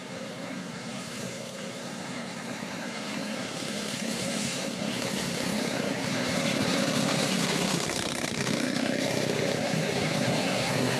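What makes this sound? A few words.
quad bike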